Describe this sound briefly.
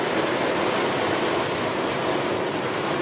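Heavy rain pouring onto a wet road, a loud, steady, even hiss.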